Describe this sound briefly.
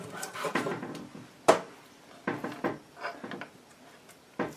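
Kitchen knife slicing through a fish and knocking against a wooden cutting board while filleting: scattered soft scrapes and short knocks.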